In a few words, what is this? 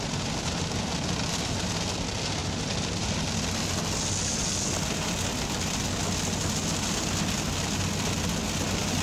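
rain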